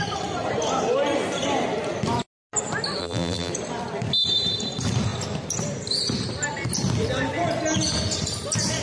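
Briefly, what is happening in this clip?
Indoor basketball game in a gym: a basketball bouncing on the wooden court, with players' voices, shouts and short high squeaks throughout.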